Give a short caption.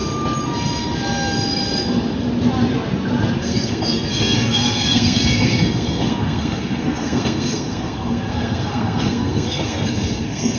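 Indian Railways LHB passenger coaches rolling slowly past along the platform, with a steady rumble of wheels on rail, some clatter over rail joints, and wheels squealing on and off.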